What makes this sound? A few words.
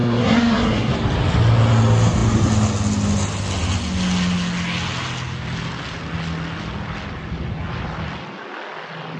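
propeller aircraft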